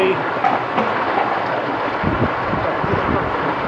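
Steady rush of flowing stream water, with wind buffeting the microphone a couple of seconds in.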